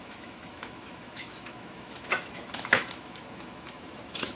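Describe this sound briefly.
Clear plastic iPod nano packaging and its paper insert being handled and opened: irregular clicks, taps and rustles of hard plastic.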